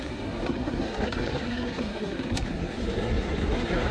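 Mountain bike riding down a dirt trail: steady wind noise on the microphone over a low tyre rumble, with a few light clicks and rattles.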